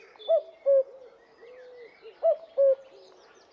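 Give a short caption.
Common cuckoo calling its two-note "cuck-oo".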